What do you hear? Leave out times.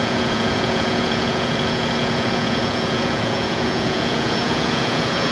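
Cummins KTA50-G8 1500 kVA diesel generator set, a turbocharged V16, running at a steady speed: an even drone with a few held tones.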